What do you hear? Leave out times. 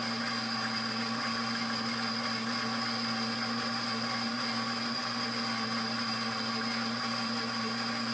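Pampered Chef Deluxe Cooking Blender running steadily on its grind setting, its blades churning honey roasted peanuts into peanut butter late in the grind as the butter turns creamy. A loud, even motor whine over a rushing noise, holding one pitch throughout.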